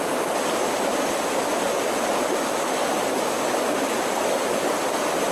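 Shallow rocky stream flowing over stones and pebbles: a steady, even rush of water from small riffles.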